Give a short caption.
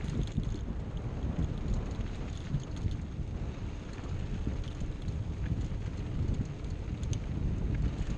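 Wind buffeting a GoPro's microphone as a Diamondback Hook mountain bike rolls along a dirt trail. Tyre noise on the dirt runs under it, with scattered light clicks and rattles from the bike over the rough ground.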